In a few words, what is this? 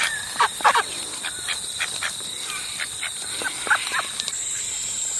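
duck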